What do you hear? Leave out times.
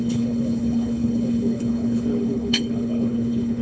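Steady low hum of restaurant room noise, with a few light clicks of tableware.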